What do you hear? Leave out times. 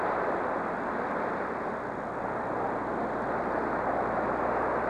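Steady rushing of wind and small waves breaking on a rocky shoreline, with a faint low hum underneath.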